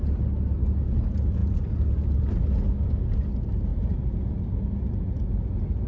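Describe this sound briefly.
An engine running steadily with a heavy, low rumble.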